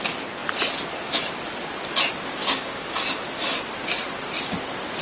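Stiff folded paper units of a 3D origami model rustling and scraping in short scratchy bursts, about two a second, as a hand handles and turns the model.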